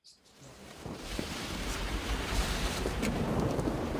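Thunderstorm: steady rain with low rolling thunder, fading in about half a second in and growing steadily louder.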